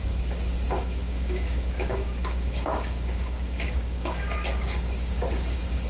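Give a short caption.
Aquarium equipment running: a steady low hum from the air pump and filters, with scattered light clicks and clinks.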